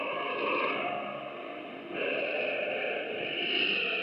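Voice of Korea shortwave broadcast received on 9335 kHz. The programme audio is thin and muffled and smeared by noise, and it fades down about halfway through before coming back up.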